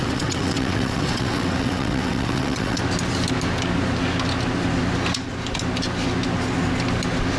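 Ratchet wrench on the crankshaft pulley bolt of a 4.6 V8, turning the engine by hand to bring the pulley notch to the timing mark for top dead center: scattered metallic clicks and clinks, with sharp knocks just after the start, about five seconds in and near the end. A steady low hum runs underneath.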